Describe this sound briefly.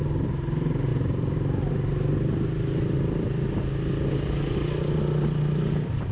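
Motorcycle engine running steadily at cruising speed, heard from the rider's own bike along with wind and road noise.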